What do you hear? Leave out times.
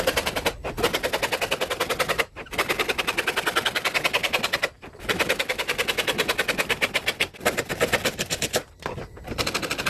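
Hand saw cutting through a wooden plank with fast, rasping strokes.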